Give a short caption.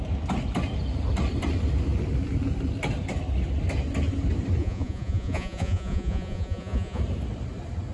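Nankai 6000 series stainless-steel electric train, two sets coupled, passing through the station without stopping. A steady low rumble runs under repeated sharp clacks of the wheels over rail joints.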